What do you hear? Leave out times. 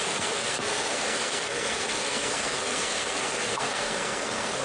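Frying pan of food on the hob sizzling with a steady hiss while strained tomatoes are poured in.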